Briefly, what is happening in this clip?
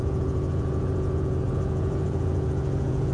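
Steady drone of a light helicopter's engine and rotor, heard from inside the cabin as it climbs in flight.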